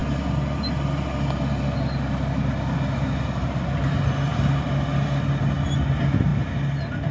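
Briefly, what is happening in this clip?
Old crawler bulldozer's diesel engine running steadily as it drives along towing a disc harrow.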